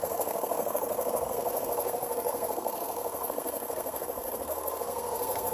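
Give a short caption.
1965 DeVilbiss air compressor running, its 1/2 HP electric motor driving the pump with a steady hum and a fast, even pulsing.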